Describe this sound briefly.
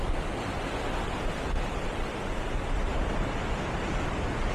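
Steady rush of surf breaking on the beach, with wind buffeting the microphone in irregular low gusts.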